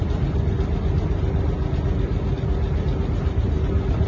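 A motor running steadily: a loud low rumble with a constant hum that does not change.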